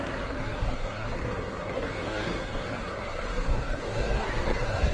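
Motorcycle running on the road while being ridden: a steady engine sound mixed with wind and road noise, growing louder in the second half.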